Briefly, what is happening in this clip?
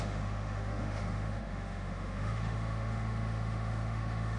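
JCB backhoe loader's diesel engine running.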